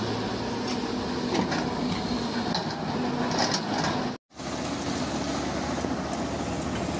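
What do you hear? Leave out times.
Heavy diesel dump-truck engines running with a steady low drone for most of the clip. After a cut, there is a stretch of mixed machinery noise with scattered knocks.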